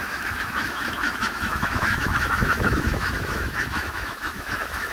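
A large flock of domestic ducks quacking together in a dense, continuous chorus of overlapping calls.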